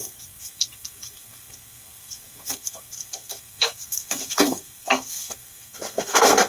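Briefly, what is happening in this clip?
Wooden blocks and a metal bar clamp being handled and set in place on a drill press table to hold a workpiece: scattered clicks, taps and wooden knocks with quiet gaps between them.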